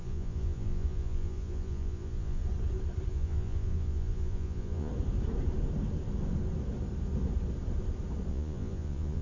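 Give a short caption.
Running noise inside the cabin of a Seibu 001 series Laview limited express travelling at speed.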